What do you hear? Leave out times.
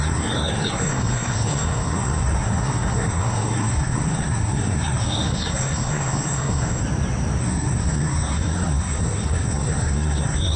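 Outdoor ambience of a steady low background rumble.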